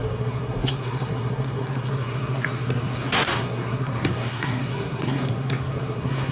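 A person eating macaroni and cheese with a fork: soft chewing and wet mouth sounds with a few scattered clicks, over a steady low hum. A short louder noise comes about three seconds in.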